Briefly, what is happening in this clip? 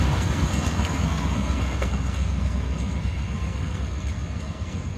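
A diesel freight work train rolling past and away: a low rumble of the locomotives and wheels on the rail, with a thin, high, steady wheel squeal, fading steadily as it recedes.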